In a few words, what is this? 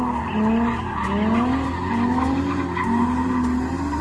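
drifting car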